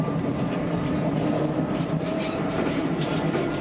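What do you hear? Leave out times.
Tatra T3S tram running along its track.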